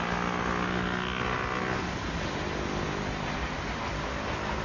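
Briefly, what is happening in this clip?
Loaded steel-coil freight wagons rolling past at speed: steady rumble and clickety-clack of wheels on rail joints.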